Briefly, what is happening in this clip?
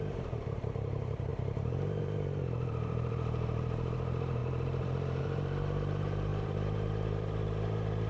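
Yamaha MT-09 Tracer's inline-three engine running under way, heard from a microphone in the rider's jacket pocket.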